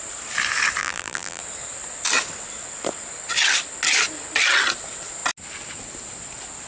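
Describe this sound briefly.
Steel trowel scraping and tapping cement mortar along the joints of concrete blocks, in clusters of short scrapes and a few knocks. Insects keep up a steady high drone throughout.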